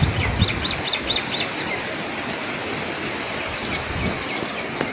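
A small bird calling, a quick run of about five short high chirps in the first couple of seconds, over faint steady outdoor background noise. A single sharp click near the end.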